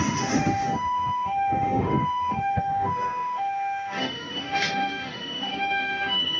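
Two-tone warning alarm of a dam gantry crane, alternating between a higher and a lower tone about every half second. Rough low rumbling sits under it at first, giving way to a steady low hum about four seconds in.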